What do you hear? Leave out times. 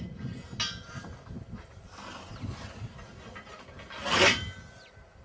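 Metal horse-trailer fittings being handled.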